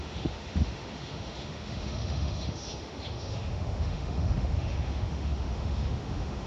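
Low, distant rumble of an airliner in flight, slowly growing louder, with a few high bird chirps about three seconds in.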